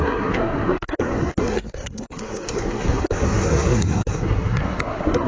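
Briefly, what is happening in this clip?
Mountain bike ridden over rough ground: tyres running with constant rattling and many sharp knocks from the bike.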